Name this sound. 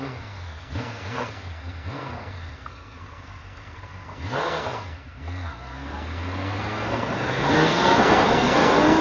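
motorcycle engine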